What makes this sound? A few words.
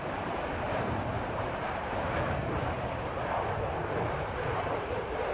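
jet engine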